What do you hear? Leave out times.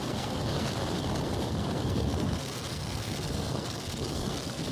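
Loud, steady wind rush buffeting a phone microphone held at the window of a car moving at highway speed, mixed with road and car noise.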